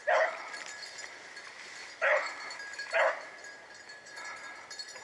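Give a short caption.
Rabbit hounds baying in bouts of a few barks, with pauses between, while running a rabbit's trail.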